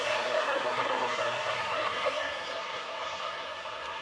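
Moped engine passing outside: a steady droning note that slowly fades, sounding like a lawnmower.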